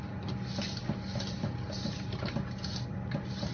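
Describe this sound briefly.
A wire whisk stirring and scraping a thick chocolate mixture around a stainless steel bowl, with irregular scraping ticks against the metal, over a steady low mechanical hum.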